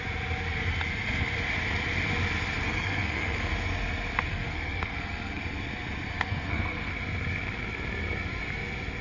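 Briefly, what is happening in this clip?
Motorcycle engine running under way, with wind noise on the camera microphone and a few light knocks.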